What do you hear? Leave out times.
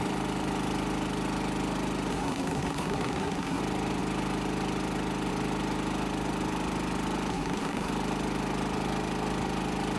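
Westinghouse iGen4500 inverter generator's single-cylinder engine running steadily under about a 2,000-watt load.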